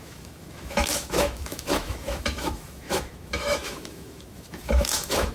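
Thick cloud slime being squished and stretched by hand, giving irregular crackly pops and squelches, with two louder flurries about a second in and near four and a half seconds in.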